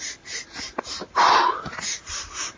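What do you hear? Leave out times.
A man doing Wim Hof–style power breathing.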